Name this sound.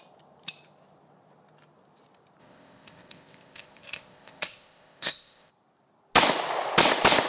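pistol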